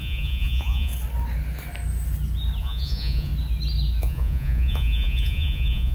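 Woodland songbirds singing high, fast trilled phrases: one at the start, more in the middle, and another in the last second and a half. A steady low rumble runs underneath.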